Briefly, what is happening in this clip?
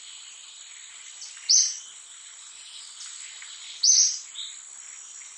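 Forest ambience: a steady, high insect drone.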